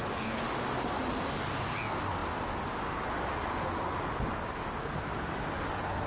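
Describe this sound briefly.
City street traffic: cars and a minibus driving past on a multi-lane road, their engines and tyres swelling and fading as each one passes, over a steady background of traffic.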